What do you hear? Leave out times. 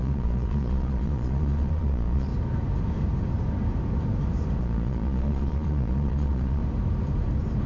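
Steady cabin noise of an Airbus A319 in flight, heard from a window seat over the wing: a deep, even rumble of engines and airflow.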